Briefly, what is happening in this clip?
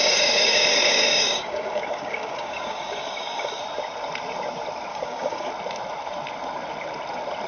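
Scuba diver breathing through a regulator underwater.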